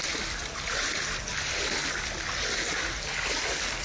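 Legs wading through knee-deep floodwater: a rhythmic sloshing swish with each step, about one every three-quarters of a second.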